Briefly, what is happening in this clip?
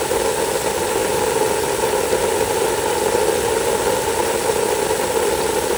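Garden hose spraying a steady stream of water onto soaked wood mulch, an unbroken even spray.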